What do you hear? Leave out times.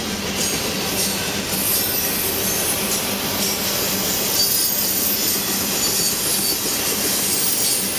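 Long CSX freight train of hoppers, tank car and autorack cars rolling steadily past: a constant rumble of wheels on rail, with thin high-pitched wheel squeals coming and going.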